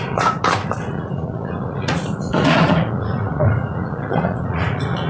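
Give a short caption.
Scattered light clicks and taps as a small glass spice shaker is handled and shaken over a steel mixing bowl, with a faint low hum throughout.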